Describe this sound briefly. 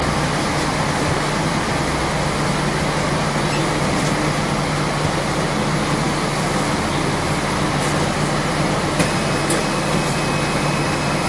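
NefAZ 5299 city bus heard from inside the passenger cabin, standing still with its engine idling: a steady low hum under a constant wash of cabin noise.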